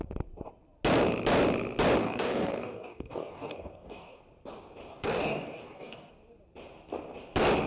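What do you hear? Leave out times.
Pistol shots fired in quick pairs and short strings, about thirty in all.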